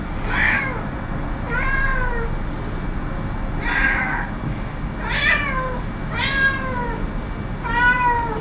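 Domestic cat meowing repeatedly, about seven short calls spaced a second or two apart, each rising and then falling in pitch.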